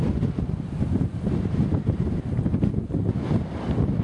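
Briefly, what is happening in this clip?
Wind buffeting the camcorder microphone in gusts, a heavy low rumble that covers everything else.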